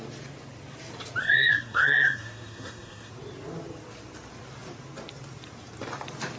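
Infant macaque giving two short cries about half a second apart, each rising then falling in pitch.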